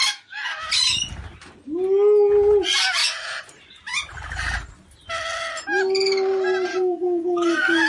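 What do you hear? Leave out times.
Rainbow lorikeets and a lory screeching and chattering: a steady stream of short, high-pitched squawks and chirps.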